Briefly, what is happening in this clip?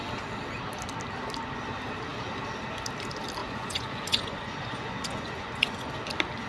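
A person chewing a mouthful of rice and boiled pork close to the microphone.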